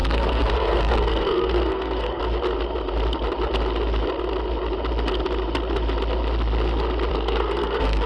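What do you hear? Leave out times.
Motorcycle engines running as the bikes pull out and ride off, heard from a camera on a moving motorcycle. Loud and steady, with a heavy low rumble of wind on the microphone.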